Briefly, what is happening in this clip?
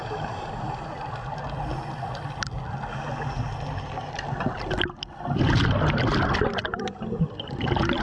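Underwater sound of a scuba diver breathing through a regulator.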